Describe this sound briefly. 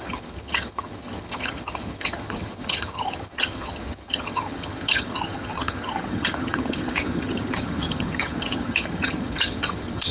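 Hubba Bubba bubble gum being chewed open-mouthed, close up.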